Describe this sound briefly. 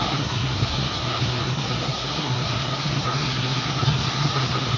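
Steady open-air ambience from a high balcony: a constant low mechanical hum and drone, with faint distant voices.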